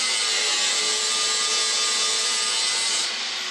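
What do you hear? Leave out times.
A power tool running under load on steel plate, a dense continuous noise with a wavering whine that eases briefly a couple of times.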